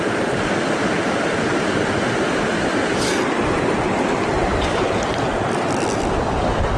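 Steady rush of a small stream's flowing water, with a low rumble building in the second half and a few faint ticks.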